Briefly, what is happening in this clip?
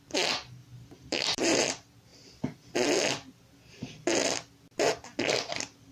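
Armpit farts.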